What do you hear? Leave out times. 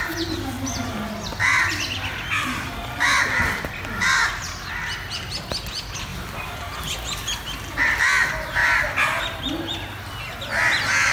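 Crows cawing.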